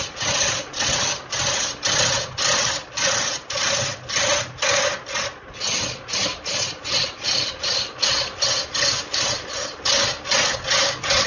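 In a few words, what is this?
wood lathe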